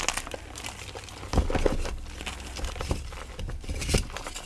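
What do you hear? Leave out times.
Blocks of gym chalk crunching and crumbling, with many irregular sharp cracks and crackles.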